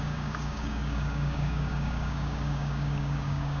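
A steady low machine hum with two low steady tones, running evenly with no sharp events.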